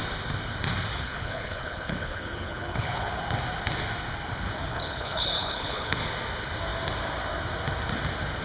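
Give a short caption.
Basketballs bouncing on a hardwood gym floor, with dribbles and thuds coming irregularly throughout, over the steady hum of a large gym. Short high squeaks come now and then.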